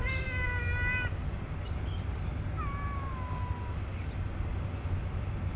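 A domestic cat meowing twice: a long, drawn-out meow starting just after the beginning, lasting about a second, then a shorter meow falling in pitch about three seconds in.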